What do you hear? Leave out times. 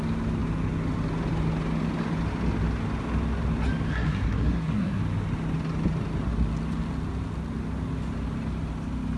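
A large engine running steadily at idle, a low, even hum.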